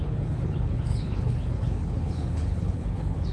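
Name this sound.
chicken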